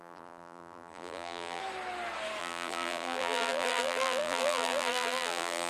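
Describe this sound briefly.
Brushless electric motor of a Fei Lin FT012 RC racing boat whining as the boat runs, its pitch rising and falling with the throttle.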